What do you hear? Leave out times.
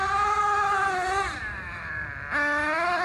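Traxxas Revo 3.3 RC monster truck's small two-stroke nitro engine running at high revs.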